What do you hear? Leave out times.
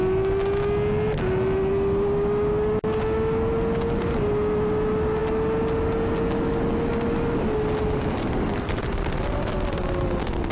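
Kawasaki Ninja ZX-6R 636 cc inline-four at hard throttle.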